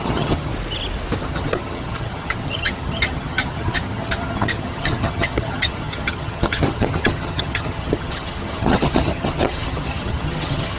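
Irregular run of quick, light clicks and ticks, several a second, over a steady outdoor background. A sharper knock comes about one and a half seconds in, and a few fuller knocks come near the end.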